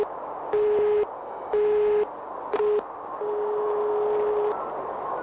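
Telephone line tone heard down the line: a single steady pitch beeping on and off about once a second, three times and a cut-short fourth, then held as one longer tone for about a second and a half, over a steady hiss. The even on-off beeping is the pattern of a busy signal.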